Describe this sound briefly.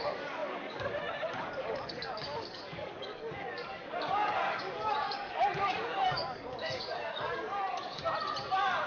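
Spectators talking and calling out throughout a basketball game in a gym, with the sharp knocks of the ball bouncing on the hardwood court now and then, all echoing in the hall.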